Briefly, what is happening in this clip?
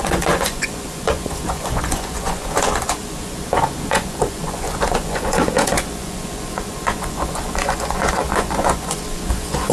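Scattered light clicks and taps of plastic and a small screwdriver as the bottom cover of a Dell Latitude 5580 laptop is unscrewed and pried off.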